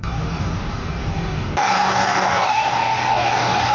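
A hair dryer running with a steady whir, which comes in louder about two seconds in after a quieter stretch of steady noise.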